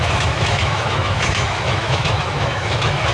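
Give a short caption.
Diesel-hauled meter-gauge commuter train passing close by, its coaches clattering and its wheels clicking over the rail joints.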